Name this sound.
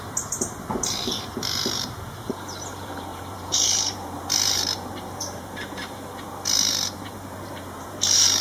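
insect, bird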